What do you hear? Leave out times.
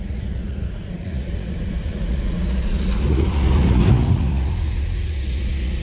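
EMD SD40 diesel-electric locomotive with a 16-cylinder engine, approaching slowly from a distance: a steady low engine drone that grows gradually louder.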